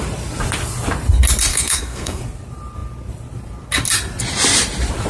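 Ceiling fan running with a faint steady hum, broken by two clusters of sharp clicks and light rattles, about a second in and again about three and a half seconds in.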